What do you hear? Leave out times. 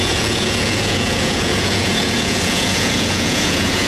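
A group of diesel-electric freight locomotives at the head of a heavy manifest train approaches and rolls past close by, their engines running under load in a deep, steady drone. Later the engine note eases into the rumble of wheels on the rail as the trailing units and the first cars go by.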